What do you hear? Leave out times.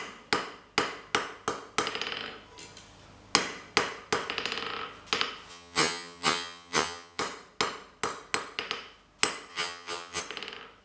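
Hand hammer striking red-hot steel bar on a steel anvil, forging.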